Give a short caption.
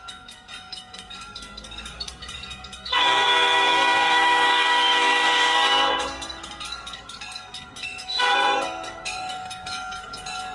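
EMD GP9 diesel locomotive sounding its multi-tone air horn for a grade crossing in the standard pattern: two long blasts, one short.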